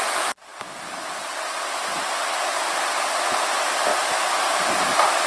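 Steady hiss of room tone and microphone noise. It cuts out abruptly about half a second in, then swells back up gradually. A few faint soft knocks follow near the end.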